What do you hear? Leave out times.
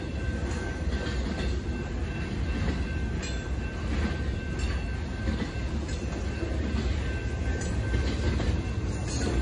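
Intermodal freight train's flatcars, loaded with trailers and containers, rolling past at a railroad crossing: a steady rumble with scattered clicks of wheels over the rail, and a thin steady high tone through most of it.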